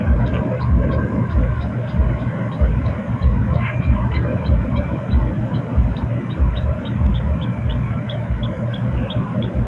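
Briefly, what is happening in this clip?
A small bird chirping: a long run of short, high notes repeated at an even pace.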